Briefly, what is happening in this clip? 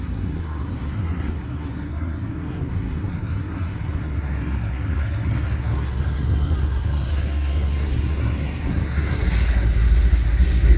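Phantom ultralight's engine and propeller droning steadily in flight, growing louder as the aircraft comes closer.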